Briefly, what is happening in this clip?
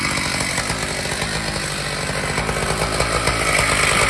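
Large Stihl MS 881 two-stroke chainsaw mounted in a chainsaw mill, running steadily at idle.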